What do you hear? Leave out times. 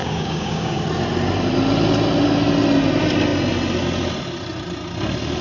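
JCB 3DX backhoe loader's diesel engine running under load, its note rising and falling repeatedly as the machine is revved and driven.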